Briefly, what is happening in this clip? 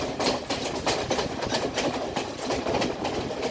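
Class S12 diesel multiple unit running along the line, heard from outside the open side of the carriage.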